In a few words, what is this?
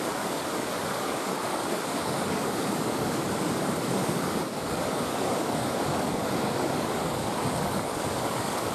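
boat engine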